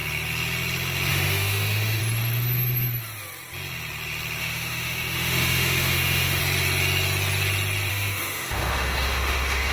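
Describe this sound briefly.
Truck engine accelerating hard through the gears of an NV4500 five-speed manual gearbox, sounding crispy.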